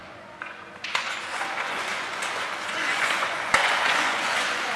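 Spectators applauding, starting about a second in, with one sharp knock near the middle.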